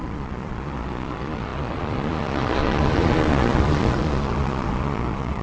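Ocean waves: a steady wash of surf, with one wave swelling up about halfway through and easing off toward the end.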